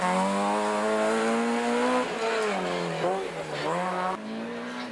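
Two-litre four-cylinder engine of a Peugeot 306 Group A rally car running hard at high revs. The note climbs steadily for about two seconds, falls and rises again twice, then holds a steady high note.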